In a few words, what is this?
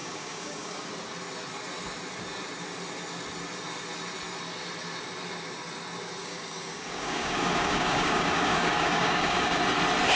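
steam locomotive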